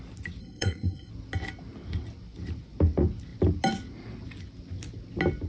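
A spoon clinking and scraping against ceramic dishes as leftover gochujang sauce is scraped onto a plate: about half a dozen sharp clinks with a short ring, the loudest about three and a half seconds in, with softer scrapes and taps between.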